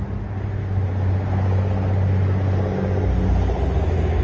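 An engine running steadily with an even low hum, a little louder from about one and a half seconds in.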